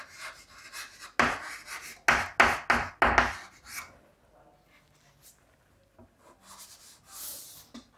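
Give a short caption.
Handwriting: a quick run of short scratching strokes of a writing tool on a writing surface, a quieter pause.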